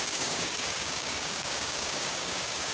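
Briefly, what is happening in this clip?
Steady rushing of water, an even hiss with no pitch to it, with a few short rustles and footfalls from people climbing down a steep leaf-littered trail.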